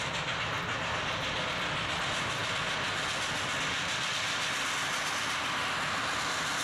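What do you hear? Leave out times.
Freight cars rolling past with steady wheel clatter on the rails.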